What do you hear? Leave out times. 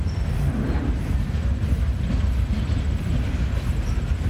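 Slow CSX freight train rolling past: a steady low rumble of freight-car wheels on rail.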